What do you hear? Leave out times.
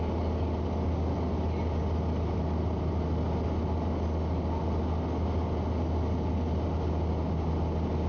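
Cummins ISC inline-six diesel of a 2002 Blue Bird CS transit bus running, heard from inside the bus as a steady low drone.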